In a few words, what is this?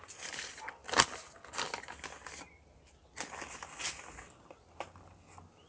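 paper bag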